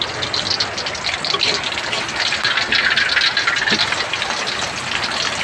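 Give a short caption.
Banana fritters deep-frying in a wok of hot oil over a wood fire: a steady sizzle with scattered pops and crackles.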